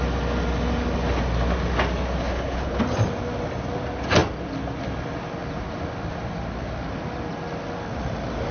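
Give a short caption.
Caterpillar tracked excavator's diesel engine running steadily while digging, with a steady whine over the low rumble.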